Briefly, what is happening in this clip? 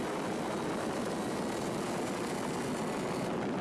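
Yamaha DT200 single-cylinder two-stroke motorcycle engine running under way, mixed with a steady rush of wind and road noise. The engine note rises in places as the bike accelerates.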